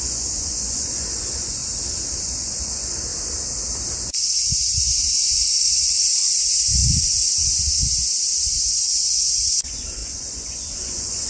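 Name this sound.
insects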